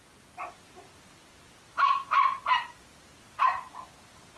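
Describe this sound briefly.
A dog barking repeatedly in short, sharp barks, in ones, twos and quick threes, with brief pauses between groups.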